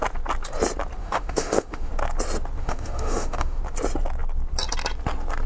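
Close-miked slurping and chewing of saucy, stringy food, in quick, irregular wet mouth sounds over a steady low hum.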